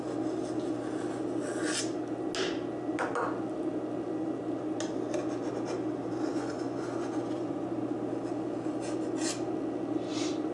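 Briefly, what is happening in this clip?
A metal ladle clinking and scraping against a stainless stockpot while skimming foam off simmering veal stock.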